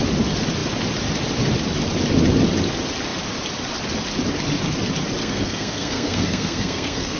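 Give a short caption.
Steady heavy rain with thunder rolling through it.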